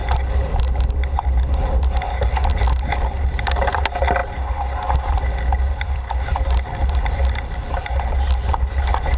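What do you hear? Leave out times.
Mountain bike riding along a rough forest trail.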